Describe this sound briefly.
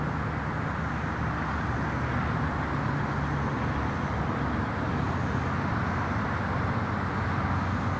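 Steady background noise of distant road traffic, an even rushing sound with a faint low hum that holds at one level throughout.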